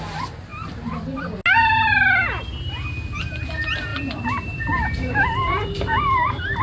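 Young puppies whimpering and crying: one loud, drawn-out high cry about one and a half seconds in that falls at the end, then a run of short wavering whines, one after another.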